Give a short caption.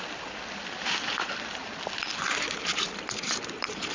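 Knife chopping on a wooden board.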